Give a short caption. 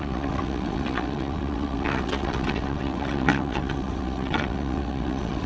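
JCB 3DX backhoe loader's diesel engine running steadily as the backhoe bucket digs and drags roots and brush, with scattered sharp cracks and knocks throughout.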